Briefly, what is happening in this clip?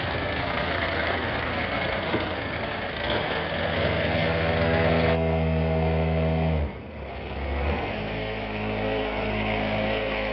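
Single-cylinder two-stroke petrol engine of a large radio-controlled model plane running with its propeller.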